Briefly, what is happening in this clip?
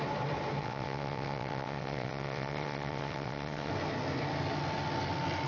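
Kearney & Trecker Rotary D milling machine running with a steady mechanical hum and a faint whine.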